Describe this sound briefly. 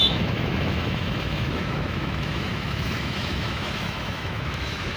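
Two-wheeler ridden along a road: steady engine and wind rush on the microphone, with other traffic passing.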